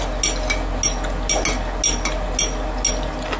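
A metal spoon clinking against a ceramic bowl: about ten light, irregular clinks as it works through the food.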